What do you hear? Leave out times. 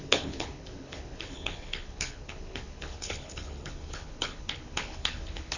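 A series of short, sharp clicks at irregular intervals, about a dozen or more.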